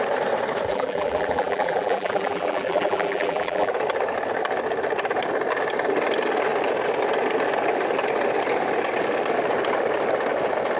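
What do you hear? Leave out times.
A convoy of plastic toy dump trucks rolling over gravel and dirt, their plastic wheels and bodies making a steady rattling clatter that never stops.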